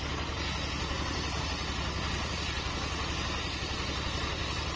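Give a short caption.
Single-cylinder stationary diesel engine running steadily and driving a circular saw that rips a mahogany beam lengthwise.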